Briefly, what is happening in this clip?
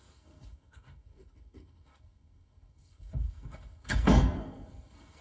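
Metal hand tools and hydraulic cylinder parts handled and set down on a wooden workbench.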